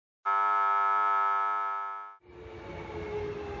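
A loud held tone made of many pitches at once sounds for about two seconds, fading and then cutting off sharply. The steady rumble of a Tokyo Metro Chiyoda Line subway train and station then takes over, and an announcement begins at the very end.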